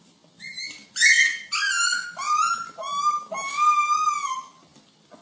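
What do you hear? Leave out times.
A young puppy howling: one short yip.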